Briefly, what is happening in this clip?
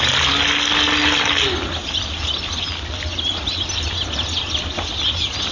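A cow mooing.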